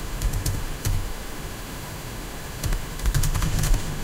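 Typing on a computer keyboard: faint, scattered keystrokes, a few in the first second and a quicker run of keys near the end.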